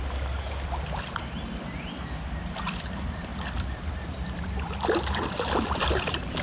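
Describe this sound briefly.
A hooked brown trout splashing and thrashing at the surface of a shallow creek, in clusters of splashes, over the steady run of water.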